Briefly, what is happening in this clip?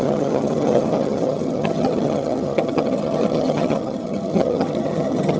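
Skateboard wheels rolling along a concrete street: a steady rumble with scattered clicks as they cross cracks and joints in the pavement.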